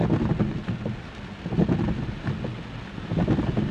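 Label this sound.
rain and wind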